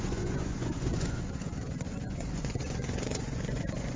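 Trial motorcycle engines running at low, fairly steady revs with a rapid, even firing pulse, and a few short knocks.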